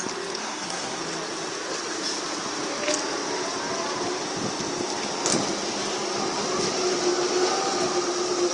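Škoda 15TR articulated trolleybus pulling away, its electric drive whining and climbing slowly in pitch as it gains speed, over steady street noise. A few short sharp clicks, the loudest about five seconds in.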